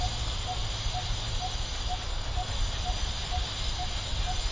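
Outdoor background: a steady hiss with an uneven low rumble, and a short pitched note repeating evenly about twice a second.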